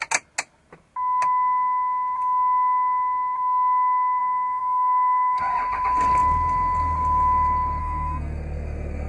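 A few sharp clicks, then a dashboard warning chime pulsing about once a second. About five and a half seconds in, the Dodge Ram 3500's 24-valve Cummins turbo diesel inline-six cranks and starts, settling into a steady idle rumble.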